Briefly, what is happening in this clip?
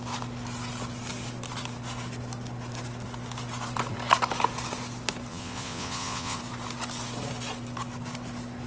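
Tightly rolled brown kraft-paper firecracker wrapping being unrolled and handled, with scattered soft crinkles, rustles and small crackles. A steady low hum runs underneath.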